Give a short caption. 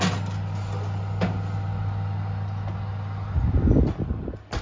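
Metal baking tin set onto an oven's wire rack with a few light clinks, over a steady low hum.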